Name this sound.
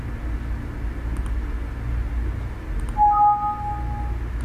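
computer alert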